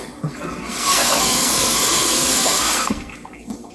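Water running from a tap for about two seconds, starting about a second in and shutting off just after three seconds.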